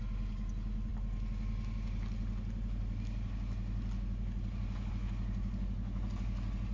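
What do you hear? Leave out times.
Car engine running steadily at low speed, a constant low hum that holds one pitch without revving.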